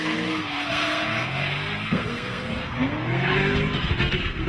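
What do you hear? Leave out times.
BMW E92 M3 drift car's supercharged V8 revving up and down through long drifts, with the tyres squealing and screeching as they spin.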